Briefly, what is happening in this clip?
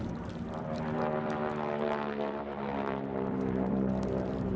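North American SNJ trainer's Pratt & Whitney R-1340 radial engine and propeller running hard in flight.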